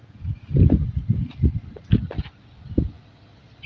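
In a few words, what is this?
street ambience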